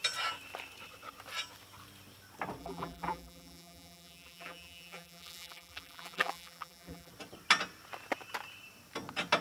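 Irregular clanks and knocks of a steel-tube canoe carrier being worked into a pickup truck's hitch receiver, metal on metal. Several of the hits ring briefly.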